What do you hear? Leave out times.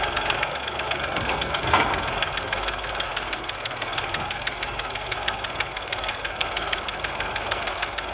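Crawler bulldozer's diesel engine running hard under heavy load, a rapid, even clatter of exhaust pulses.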